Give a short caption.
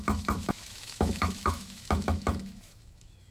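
Knocks and chopping on a thick round wooden chopping block, with a blade working raw chicken breast.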